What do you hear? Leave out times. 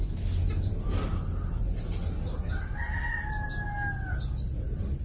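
Black Modern Game bantam chickens.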